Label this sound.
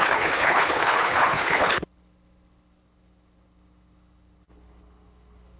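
applause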